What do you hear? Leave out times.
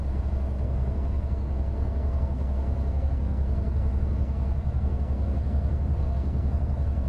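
Isuzu Gala III coach's 12PE1 V12 diesel engine running steadily, a loud low hum with layered engine tones whose pitch drifts only slightly.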